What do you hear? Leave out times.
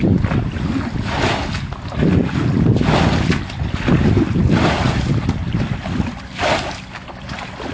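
Plastic bucket bailing muddy water.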